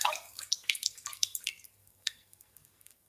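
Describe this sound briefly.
Water in a filled bathroom sink.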